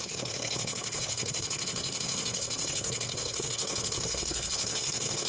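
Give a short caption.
Homemade tin-can hybrid hot-air (Stirling-type) engine running at high speed, giving a rapid, even mechanical rattle that is mostly high-pitched over a faint low hum.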